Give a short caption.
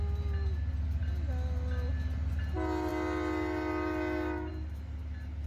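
Diesel freight locomotives rumbling steadily as they pass slowly at close range.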